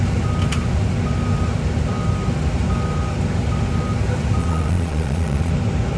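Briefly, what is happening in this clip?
Excavator diesel engine running steadily under load while the machine tracks.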